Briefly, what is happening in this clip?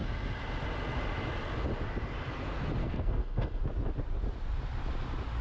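Wind rushing over the microphone and road noise from a van driving at motorway speed, a steady low rumble and hiss.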